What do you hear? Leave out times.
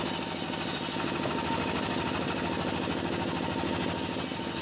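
Sawmill saw ripping small mahogany boards into battens: the motor runs on steadily while the blade hisses through the wood, with short breaks in the cutting sound between one pass and the next.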